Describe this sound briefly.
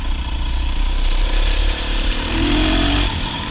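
Dual-sport motorcycle engine running steadily under way, with a constant rush of air noise.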